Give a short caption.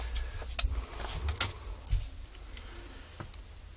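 Scattered light clicks and taps of hands handling a laptop's disassembled plastic and metal chassis parts, over a faint low hum.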